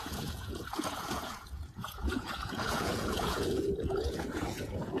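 Water splashing and churning against the side of a boat as a hooked musky thrashes at the surface while it is grabbed by hand.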